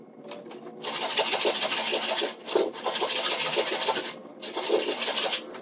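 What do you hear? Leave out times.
Old hand saw ripping lengthwise down a log, its teeth rasping through the wood in runs of back-and-forth strokes broken by short pauses.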